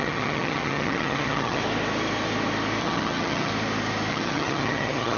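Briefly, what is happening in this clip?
Sawmill board edger running steadily under load as a board feeds through its strobe saw blades.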